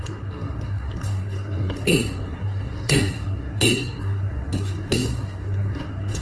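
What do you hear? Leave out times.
Metal forks clinking and scraping against ceramic plates while eating noodles.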